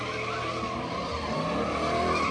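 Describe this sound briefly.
Pickup truck engine revving hard in repeated surges.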